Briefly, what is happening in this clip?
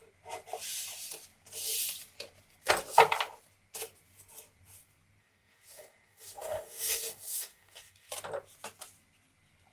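Printed card stock being handled and trimmed on a lever-arm guillotine paper cutter: scattered clicks and taps as sheets are squared against the fence.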